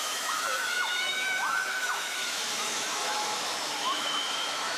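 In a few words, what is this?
ride riders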